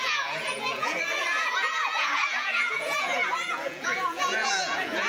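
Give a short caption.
A crowd of children talking and calling out over one another, with adult voices mixed in: a lively, continuous hubbub of many voices.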